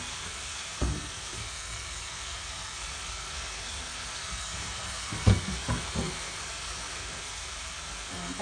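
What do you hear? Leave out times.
Chicken pieces sizzling as they brown in a hot frying pan, with a spatula knocking against the pan a few times as the meat is stirred.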